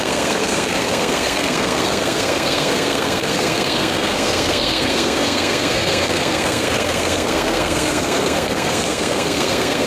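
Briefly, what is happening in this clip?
KTM 990 SMT's LC8 V-twin running through a LeoVince aftermarket exhaust while being ridden, at fairly steady revs with its pitch drifting gently up and down. Wind rushes over the microphone throughout.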